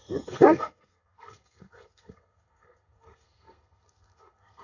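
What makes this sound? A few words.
dog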